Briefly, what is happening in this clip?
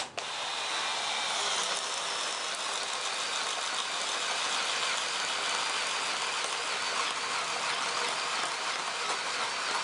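Stanley 20V cordless drill boring into a wooden beam with a 1.5-inch spade bit.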